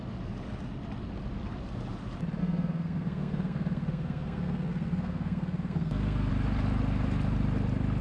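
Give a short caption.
Small outboard motor running with the skiff under way, a steady hum with a hiss of wind and water.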